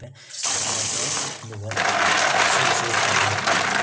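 Tap water running into a plastic basin of snails being rinsed, splashing. It starts about half a second in and grows louder from about two seconds in.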